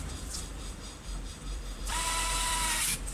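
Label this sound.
air blow gun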